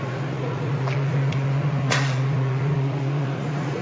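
Steady low hum, with two light clicks about a second in and a sharper knock about two seconds in.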